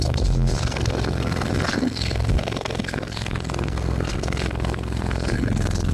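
Eight Sundown X-18 subwoofers driven by two DC Audio 10K amplifiers, playing very loud, deep bass in an SPL car audio build, with constant crackling and rattling over the bass.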